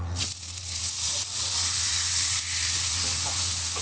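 Beef steak sizzling on the hot griddle plate of a charcoal grill, starting as the meat is laid down about half a second in and holding as a steady loud hiss.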